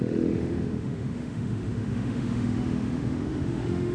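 Motor vehicle engine running close by, a steady low rumble with a pitched hum that is strongest in the first second, then eases.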